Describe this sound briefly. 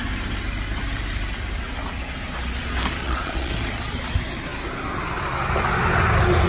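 Car engine idling close by, a steady low hum.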